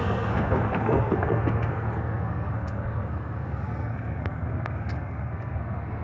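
Steady low rumble of a distant vehicle, slowly fading, with a couple of faint clicks about three and a half and four and a half seconds in.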